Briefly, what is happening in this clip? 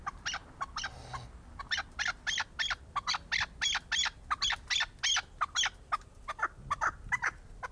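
Caged chukar partridge calling.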